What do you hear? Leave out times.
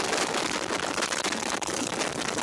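Wind buffeting the microphone on a moving motorcycle, over the running of motorcycle engines riding in a group.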